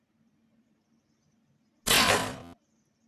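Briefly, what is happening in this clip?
A single loud, sharp bow shot.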